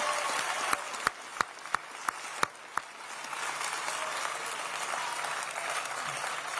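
A room full of people applauding, with a few cheers at the start. For about two seconds, one person near the microphone claps loudly and evenly, about three claps a second, over the crowd. The applause then carries on.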